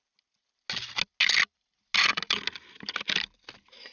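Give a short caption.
Climbing gear being handled: carabiners and hardware jangling.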